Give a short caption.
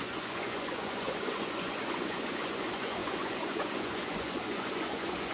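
Shallow rocky stream running steadily, with hands swishing a bunch of wild chives through the current as they are rinsed.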